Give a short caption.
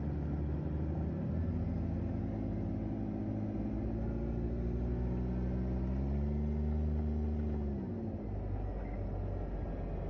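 Engine of a Polaris off-road buggy, heard from on board while driving.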